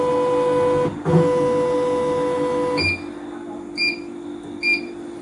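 CNY E900 computerized embroidery machine: the embroidery unit's motors give a steady whine as the carriage moves the hoop, in two runs of about a second and a half each. Then the touch screen beeps three times as it is tapped.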